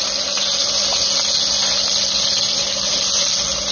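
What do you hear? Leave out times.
Catfish frying in hot oil in a pan on a butane camp stove.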